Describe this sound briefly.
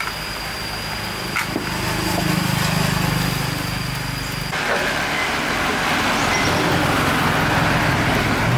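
Road traffic passing.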